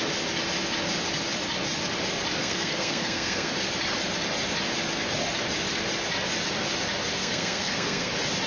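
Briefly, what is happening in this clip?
Automatic cartoning machine with a bottle turntable running continuously: a steady, dense mechanical clatter of rapid clicks, with a faint steady hum over most of it.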